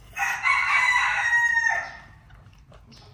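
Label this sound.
animal call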